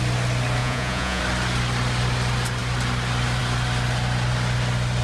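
A four-cylinder, naturally aspirated 30 kW diesel generator running at a steady speed with a constant low hum. A faint tick comes about halfway through.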